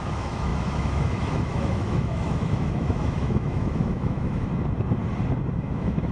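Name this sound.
wind noise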